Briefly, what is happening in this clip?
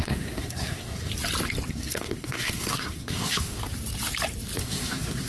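Shallow muddy water sloshing and trickling as a hand moves through it.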